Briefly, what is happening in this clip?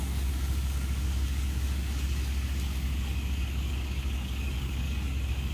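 Tractor-driven threshing machine running steadily with the tractor's engine, a constant loud drone with a strong low hum.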